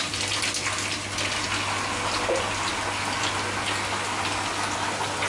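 Spaghetti with grated bottarga sizzling in olive oil in a frying pan, a steady crackling hiss with scattered small pops, as spoonfuls of pasta water hit the hot oil. A low steady hum runs underneath.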